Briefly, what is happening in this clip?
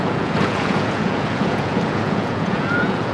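Steady rushing of wind on the microphone and river water running over stones, with the low drone of a passing Rhine cargo ship's diesel engine underneath.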